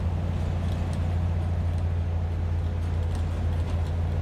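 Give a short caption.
Scania Omnidekka double-decker bus's diesel engine running, heard from inside the bus as a loud, steady low drone.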